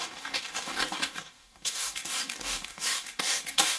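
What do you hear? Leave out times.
A comb drawn through damp real hair, with a water spray bottle spritzing it, in clusters of quick strokes separated by short pauses.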